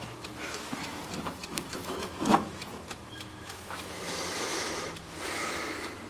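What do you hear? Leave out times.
Mechanical timer ticking steadily.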